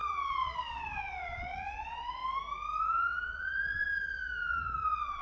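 Fire engine siren wailing loudly in a slow rise and fall of pitch, about two and a half seconds each way, then dropping quickly and cutting off near the end.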